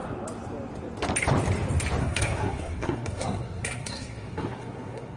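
Foil fencers' footwork on the piste: an irregular run of sharp taps and stamps starting about a second in, with a few brief metallic rings of the blades meeting.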